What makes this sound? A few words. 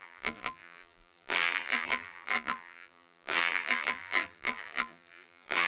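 rifle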